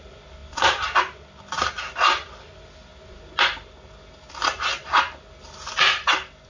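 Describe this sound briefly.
Kitchen knife dicing bell peppers on a plastic cutting board: sharp cuts tapping the board in short, irregular runs of a few strokes with brief pauses between.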